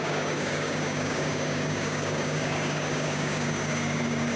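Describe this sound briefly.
Apple-processing machinery running: a continuous mechanical din with steady hums that start and stop and a few sharp metallic clacks and squeals.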